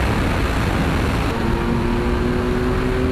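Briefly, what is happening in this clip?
Kawasaki Z900 inline-four engine pulling at highway speed in top gear.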